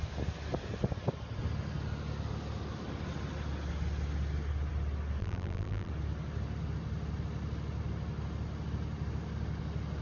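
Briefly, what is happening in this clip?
Scania diesel engine of a 250 kVA supersilent generator set running steadily.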